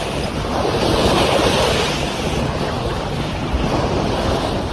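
Water washing along the bow of a sailboat under way through light chop, with wind gusting on the microphone. The wash swells near the start and again about a second in.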